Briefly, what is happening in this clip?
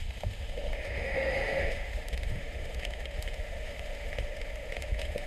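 Underwater sound picked up by a camera in its waterproof housing: a constant low rumble of moving water with many small clicks, and irregular bursts of gurgling now and then.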